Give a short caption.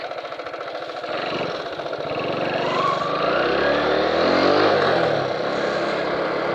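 Kawasaki Max 100 motorcycle engine running steadily.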